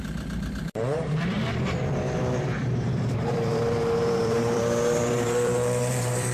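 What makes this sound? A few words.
car engine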